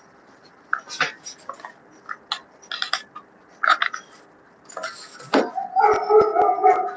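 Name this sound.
rubbing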